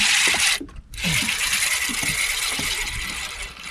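Saltwater spinning reel cranked to bring in a hooked fish: a short burst of reeling, a brief stop about a second in, then about three seconds of steady reeling with the fine rapid clicking of the reel's gears.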